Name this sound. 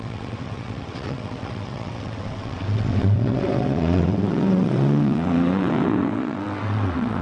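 pickup truck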